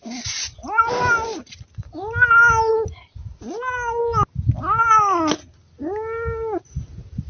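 Tabby kitten meowing over and over, about six drawn-out meows each under a second long, the second one rough and raspy.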